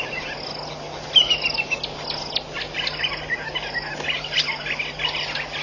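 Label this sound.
birds and insects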